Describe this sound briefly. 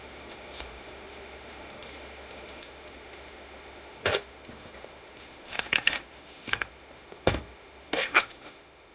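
Handling noise from unpacking a webcam: scattered sharp clicks, taps and scrapes of the box and packaging.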